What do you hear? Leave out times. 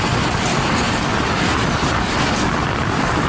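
Passenger train coach running at speed, heard at an open window: a steady loud rumble of wheels on rail, with wind buffeting the microphone.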